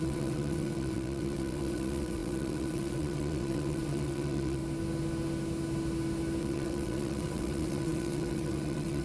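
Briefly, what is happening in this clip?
Cabin noise of a Boeing 737-700 on the ground, its CFM56 engines idling: a steady rumble and hum with a few held tones.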